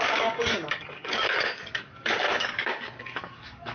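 Metal tools and engine parts clinking and scraping in short bursts, about one a second.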